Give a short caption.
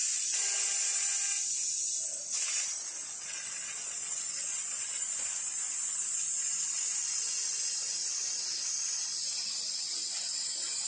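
6 kW fiber laser cutting carbon steel sheet.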